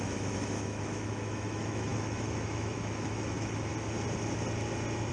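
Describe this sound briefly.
Triumph Tiger Explorer XRx motorcycle's three-cylinder engine running steadily at road speed, heard together with riding noise from an on-bike camera. The engine note drifts slowly up and down in pitch as the speed changes.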